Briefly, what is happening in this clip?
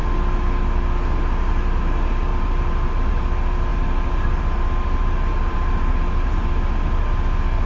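Inside a running city bus: a steady low rumble of the engine and road.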